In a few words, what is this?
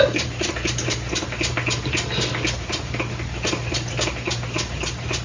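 rubbing skin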